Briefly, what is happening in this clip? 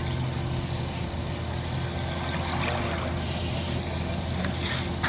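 Small waves washing and lapping onto a sandy, pebbly shoreline over a steady low hum.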